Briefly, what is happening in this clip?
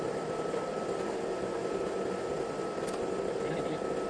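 Steady machine hum with a thin, high, constant whine running through it. Over it come scattered light clicks and taps of hand work on a car's front end around the radiator.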